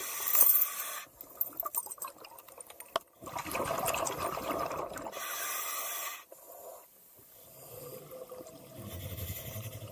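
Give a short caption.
Scuba diver breathing underwater through a regulator.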